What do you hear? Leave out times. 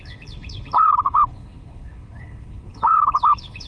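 Zebra dove cooing.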